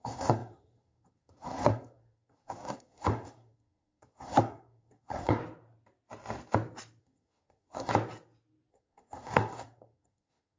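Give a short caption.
Stainless steel cleaver slicing an onion on a plastic cutting board.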